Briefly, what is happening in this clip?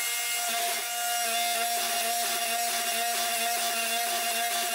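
Hydraulic forging press running, its pump motor giving a steady hum and whine over a hiss, while it squeezes a hot Damascus billet square.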